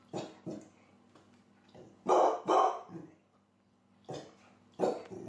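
A dog barking in short bursts, about seven barks in all, the loudest pair a little over two seconds in.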